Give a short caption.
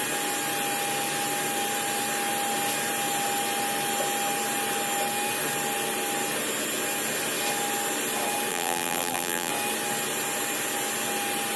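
Wet/dry shop vacuum running steadily while its hose sucks up loose foam debris from a fiberglass boat hull. Its whine wavers briefly now and then as the nozzle moves.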